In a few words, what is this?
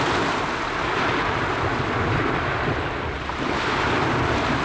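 ocean waves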